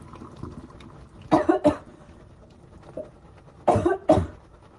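A person coughing in two fits of two quick coughs each, about one and a half seconds in and again about four seconds in, over faint trickling of water draining from a colander.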